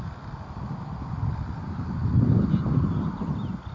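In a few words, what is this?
voices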